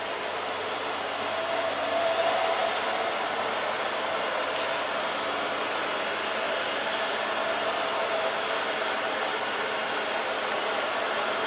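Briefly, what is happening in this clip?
A Mitsubishi Fuso heavy truck's engine running steadily as the truck crawls slowly forward under load.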